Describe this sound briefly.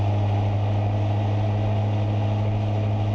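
Motorcycle engine running steadily at a constant speed, one unchanging engine note with a rushing noise over it.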